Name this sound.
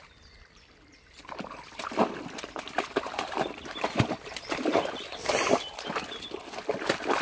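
dog drinking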